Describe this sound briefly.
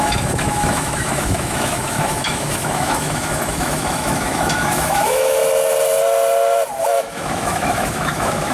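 Illinois Thresher Company steam traction engine getting under way.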